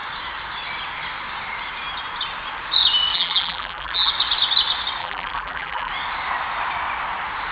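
A bird calling in two short bursts of rapid chattering, about two and a half seconds in and again about a second later. Under it runs the steady hiss of a trail camera's microphone.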